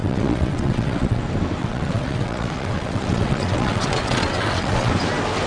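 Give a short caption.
Wind buffeting the microphone: a steady, loud, rumbling rush.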